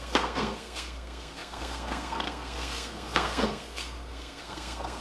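Cookware being handled in a kitchen: two short clattering knocks about three seconds apart, over a steady low hum.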